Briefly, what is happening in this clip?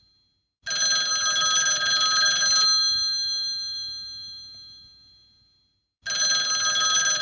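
Old-style telephone bell ringing.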